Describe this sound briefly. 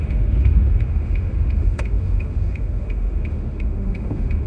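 Car cabin sound: engine and road rumble from inside a car in town traffic.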